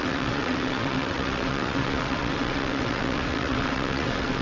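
Steady hum and rush of a commercial kitchen's ventilation fan, with one constant low tone under the noise.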